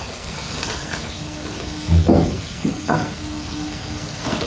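A few light knocks and clinks of a metal slotted spoon against a metal karahi as fried cutlets are lifted out of the oil, the loudest about two seconds in.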